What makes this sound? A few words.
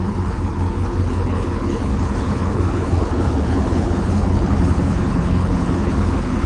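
truck engine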